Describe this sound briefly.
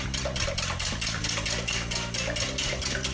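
Hand wire whisk beating eggs and yogurt in a glass bowl.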